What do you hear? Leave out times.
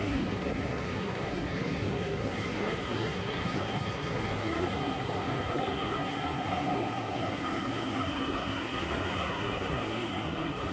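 DART electric multiple unit approaching and rolling slowly in along the platform.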